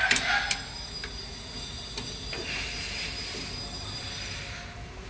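Hex key turning the brass service valve stem of an LG VRF outdoor unit to open it fully, making a few light metallic clicks over a steady low hum. A faint hiss comes for a second or two in the middle.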